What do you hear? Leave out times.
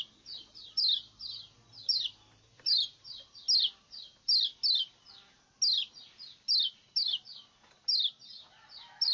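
White-eye (kecial) calling.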